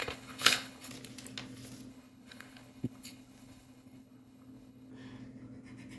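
Paper rustling as an envelope is opened and a folded sheet unfolded, with one sharp crackle of paper a little under half a second in. A steady low hum runs underneath.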